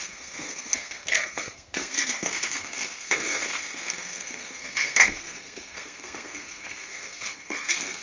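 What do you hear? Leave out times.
Ice-skate blades scraping and clicking on a thin glaze of ice over paving stones, in irregular strokes with sharp ticks now and then.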